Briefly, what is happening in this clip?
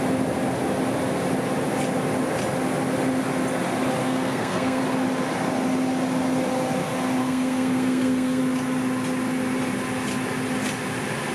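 Passenger coaches of a departing metre-gauge sleeper train rolling slowly past, their wheels clicking irregularly over the rail joints, over a steady hum.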